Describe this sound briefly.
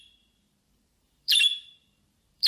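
A recorded bird call played back on a phone.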